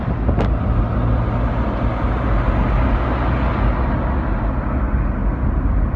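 Steady road noise and engine hum of a car driving along a city street, with one sharp click about half a second in.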